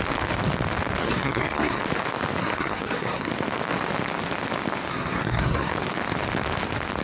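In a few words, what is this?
rain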